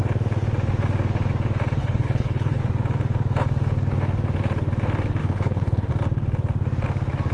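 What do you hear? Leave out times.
Motorcycle engine running steadily while being ridden, heard from on the bike, with a fast, even firing pulse.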